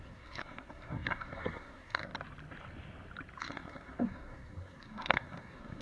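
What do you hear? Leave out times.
Surfski paddling in choppy water.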